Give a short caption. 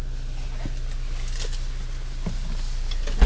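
2017 Jeep Cherokee Trailhawk engine idling, a steady low hum heard from inside the cabin.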